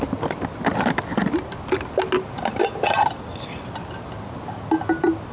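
Light clicks, taps and knocks of metal camp cookware being handled. Near the end come a few short ringing metallic clinks as the small aluminium kettle's lid is opened.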